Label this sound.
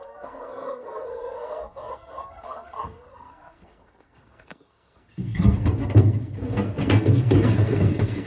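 chicken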